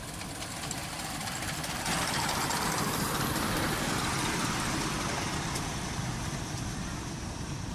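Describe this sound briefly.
Ride-on miniature railway train running on its track with a steady low rumble.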